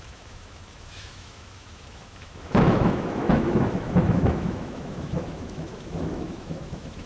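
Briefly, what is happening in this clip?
Steady rain on a wet city street.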